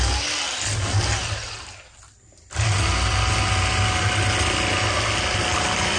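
Electric fillet knife running as it cuts through a bowfin fillet, a steady motor buzz with a low hum. It winds down about one and a half seconds in, is silent for a moment, then starts up again sharply and keeps running.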